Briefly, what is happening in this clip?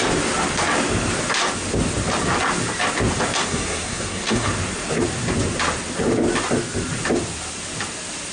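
Window shutters banging and rattling in irregular knocks, blown by blizzard wind, heard from inside a house over a low, steady rush of wind.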